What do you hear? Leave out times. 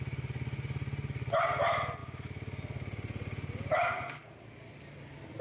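Dogs barking in four short bouts, about five barks in all, one bout a quick double, during a standoff between two dogs.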